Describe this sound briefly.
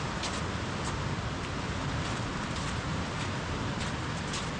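Steady rushing noise of fast-flowing water, like a mountain stream, with a few faint irregular clicks.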